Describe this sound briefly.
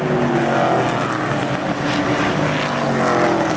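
Several stock cars' V8 engines running at speed around an oval track, the pitch falling again and again as cars go by, over a steady rumble.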